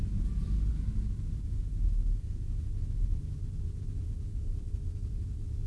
hilden, mittelstrasse, st. johannes kirche
läuten zum abendgebet, zunächst aufgenommen in der kirche dann gang zum ausagng und aussenaufnahme
soundmap nrw:
topographic field recordings, social ambiences